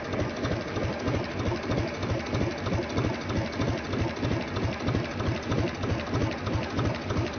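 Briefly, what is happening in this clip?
1952 Gardner 2LW two-cylinder diesel engine running steadily on its first test run after overhaul. It keeps an even beat.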